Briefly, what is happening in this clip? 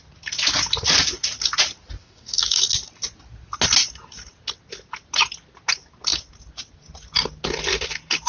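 Close-miked chewing and crunching of crispy fried bone-in fish: irregular bursts of crackling crunches with sharp clicks between them.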